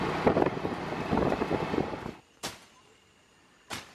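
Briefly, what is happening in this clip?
Loud, rattling engine, road and wind noise heard while riding in a small open-sided motor vehicle on a dirt road.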